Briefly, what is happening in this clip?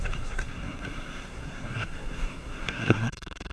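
Wind rumbling on a GoPro microphone, with light clicks and rustling as cold, just-washed hands are rubbed together.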